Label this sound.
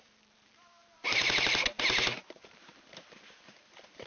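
airsoft gun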